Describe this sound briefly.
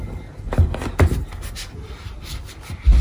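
Soft handling noises of an iPad Pro being lifted and turned over against a folio case.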